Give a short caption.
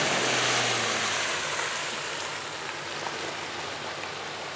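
Jeep Grand Cherokee engine pulling through a deep muddy track, with the tyres churning and slopping through mud and water.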